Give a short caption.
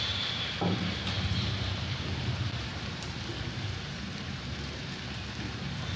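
Hot oil sizzling steadily in an iron kadhai as gulgule, jaggery and wheat-flour batter dumplings, deep-fry.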